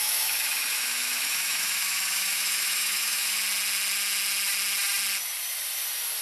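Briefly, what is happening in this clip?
Electric drill with a 23/64-inch bit boring a hole through the plastic cap of a 2-litre pop bottle.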